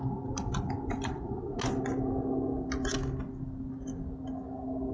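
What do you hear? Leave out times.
Irregular sharp clicks and taps from gear being handled, probably while the angler deals with a freshly caught smallmouth bass.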